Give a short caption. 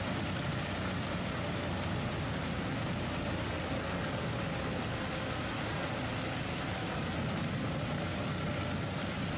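Large tractor's diesel engine running steadily under load while its rotary ditch-cleaning wheel spins, with the rush of mud and water thrown out of the ditch mixed into a dense, unbroken noise.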